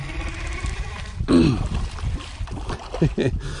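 Brief wordless voice sounds from a man, loudest about one and a half seconds in and again near the end, over steady low wind-and-water rumble on the microphone.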